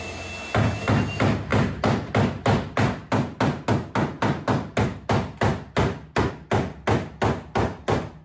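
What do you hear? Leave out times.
Panel hammer striking the sheet metal of a car's rear wheel arch, hammering out the panel.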